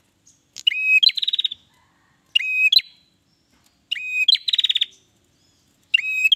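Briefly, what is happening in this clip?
Ashy tailorbird calling over and over.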